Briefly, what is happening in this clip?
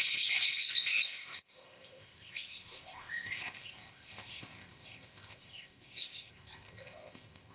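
Caged albino lovebirds chattering.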